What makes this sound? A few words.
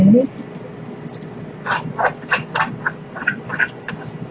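chopsticks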